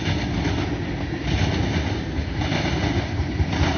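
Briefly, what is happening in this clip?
Freight train cars rolling past close by: a steady, loud rumble of steel wheels on rail, with repeated clicks as the wheels cross rail joints.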